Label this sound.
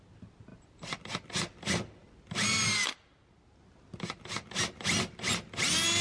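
cordless drill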